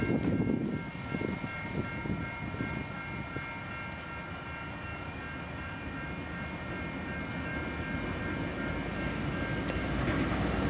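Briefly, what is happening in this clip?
Level-crossing warning signal ringing steadily while a KiwiRail DL class diesel-electric locomotive approaches, its engine rumble growing.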